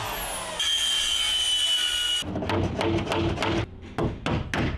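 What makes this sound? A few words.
circular saw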